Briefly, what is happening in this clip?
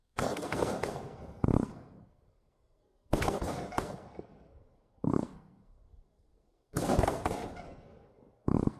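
A 500-gram 'Midnight Sun' consumer firework cake firing shot after shot of flaming balls and reports.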